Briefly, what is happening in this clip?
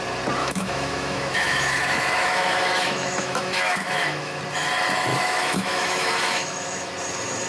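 Steady mechanical hum with scattered knocks and clicks as steel C-clamps are handled and tightened on a bent laminated wooden ring.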